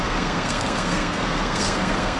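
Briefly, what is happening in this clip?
Open wood fire crackling, with scattered sharp clicks and light metal clinks over a steady rushing noise.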